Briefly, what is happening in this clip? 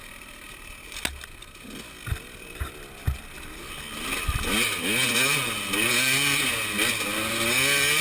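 Enduro dirt bike engine revving up and down as it is ridden over rough trail.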